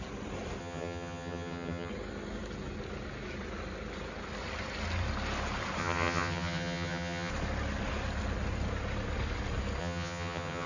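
Four-wheel-drive utes driving slowly past on a dirt track, a steady engine rumble with wind noise on the microphone. The rumble grows louder about halfway through as a Toyota Hilux passes close.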